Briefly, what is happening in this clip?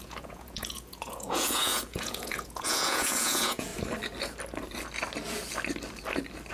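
Close-miked eating sounds: steady chewing full of small wet mouth clicks and crunchy bites.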